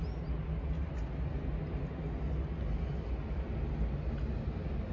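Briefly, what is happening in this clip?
Steady low machine hum.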